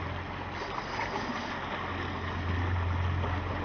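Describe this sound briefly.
Suzuki outboard motor running steadily as the boat moves, with water rushing past the hull.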